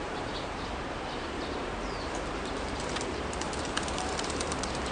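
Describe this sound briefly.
A large flock of feral pigeons feeding on paving, with wing flaps and bird calls over a steady outdoor background noise.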